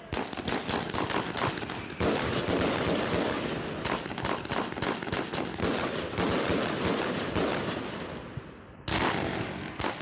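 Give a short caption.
Multi-shot firework battery (cake) firing.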